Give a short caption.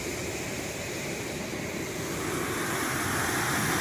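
Waterfall rushing through a narrow rock canyon, a loud, steady roar, with wind rumbling on the microphone.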